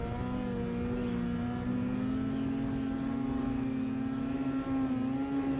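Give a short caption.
2016 Arctic Cat M8000 snowmobile's 800 cc two-stroke twin, fitted with a Boondocker turbo kit, running hard under throttle.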